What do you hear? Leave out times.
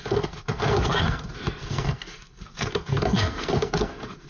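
Handling noise of a plastic warm-air duct and round vent outlet for a parking heater being pushed and fitted into a wooden cabinet: scraping and scattered knocks and clicks.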